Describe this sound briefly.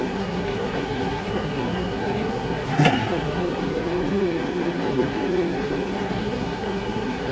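Doosan Puma GT-3100L CNC turning center running under power: a steady machine hum carrying a couple of fixed tones.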